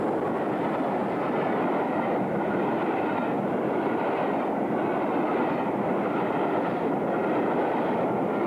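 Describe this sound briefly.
A Great Western King-class steam locomotive passes close by at the head of an express, and its coaches roll by behind it. The sound is a loud, steady rushing train noise.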